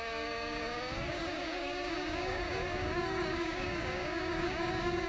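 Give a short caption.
Heli-Max quadcopter's electric motors and propellers whining, several close pitches beating against each other, sagging and rising as the throttle changes. Rushing wind noise runs underneath and is strongest mid-way.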